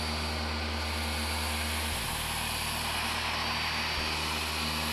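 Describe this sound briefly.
Vax electric pressure washer running with a snow foam lance, a steady loud hiss of spray.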